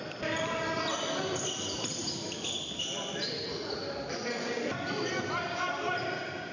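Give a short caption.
A basketball being dribbled on a gym floor during play, with voices and echo from a large hall.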